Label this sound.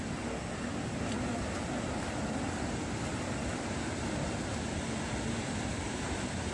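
waterfall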